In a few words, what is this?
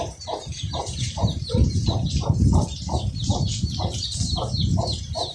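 chicken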